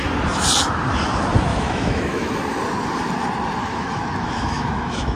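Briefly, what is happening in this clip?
Pickup truck engine and tyres as it drives slowly closer.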